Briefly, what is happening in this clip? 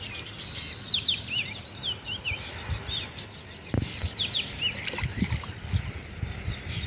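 Small birds chirping steadily outdoors, many short quick calls overlapping.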